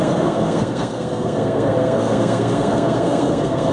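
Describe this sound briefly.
Steady in-cabin road noise of a Chevrolet Cavalier cruising on a snow-covered highway: its tyres running over the snowy road, with the engine humming underneath.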